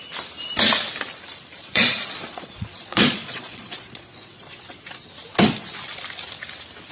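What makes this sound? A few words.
tree chopping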